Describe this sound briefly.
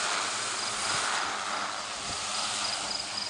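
Emerson 75048 16-inch steel-blade DC fan running steadily on AC through a bridge rectifier: a steady motor hum under the rush of air from the blades.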